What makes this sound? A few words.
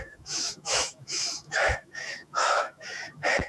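breathing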